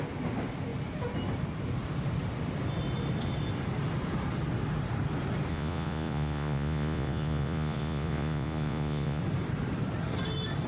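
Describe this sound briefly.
KRL Commuter Line electric train passing close by on the track, with several steady whining tones from its wheels and motors over the running rumble.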